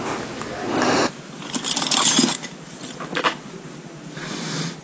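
Light clicks and rattles of a pit bike's plastic bodywork and parts being handled, with a brief soft hiss near the end.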